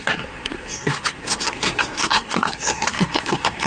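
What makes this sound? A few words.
mortar and pestle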